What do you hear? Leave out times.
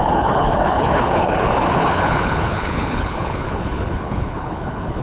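Wind rushing over the microphone of a camera on a moving bicycle, with road noise.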